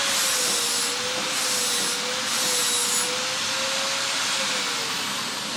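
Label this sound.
machinery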